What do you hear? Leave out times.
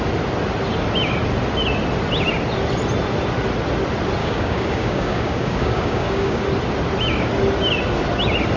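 Steady rushing of water from a river rapids ride.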